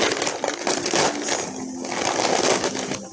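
Gift-wrapping paper crinkling and rustling as a present is unwrapped by hand, in irregular bursts with one louder rustle about a second in.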